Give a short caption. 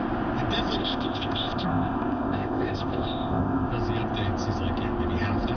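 Steady road and wind noise inside a car cruising at about 75 mph on a freeway, with a constant low drone under it.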